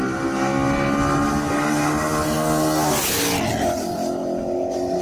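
Two cars at full throttle in a street roll race. The engine note climbs steadily, then drops sharply as they pass about three seconds in, with a rush of wind and tyre noise. A steadier, fading drone follows as they pull away.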